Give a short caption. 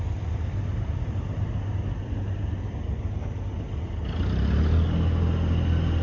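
A motor vehicle engine running steadily as a low rumble.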